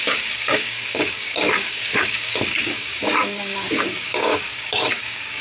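Chopped chicken innards with onion, garlic and chili sizzling as they fry in oil in a wok, while a spatula stirs and scrapes against the pan about twice a second.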